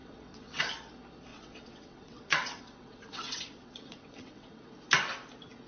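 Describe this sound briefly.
A dog eating dry kibble from a stainless steel bowl.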